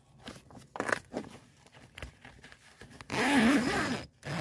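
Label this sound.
zipper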